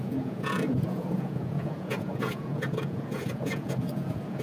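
Short scrapes and taps of an empty metal paint can being turned on a table and written on with a marker pen, over a steady low hum.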